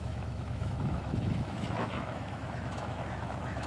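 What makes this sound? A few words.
motorhome engine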